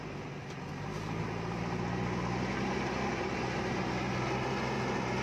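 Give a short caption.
JCB ecoXcellence backhoe loader's diesel engine working under load as it pushes rock and soil with its front bucket, the revs rising and falling.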